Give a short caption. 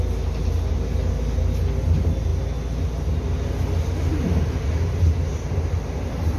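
Interior of a MAZ 105.065 city bus under way: a steady, loud low drone of the engine and running gear with road noise.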